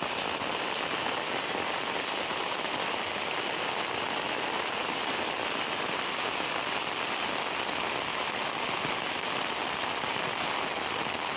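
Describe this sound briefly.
Heavy rain falling steadily onto flooded paddy fields, countless drops hitting the muddy standing water in an even, unbroken hiss.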